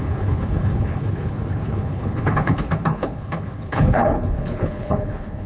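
Steel roller coaster train on its chain lift hill, heard from the front row. A steady rumble gives way to a quick run of clicks, then a single loud clunk about three and a half seconds in as the lift chain takes the train. A faint steady hum follows.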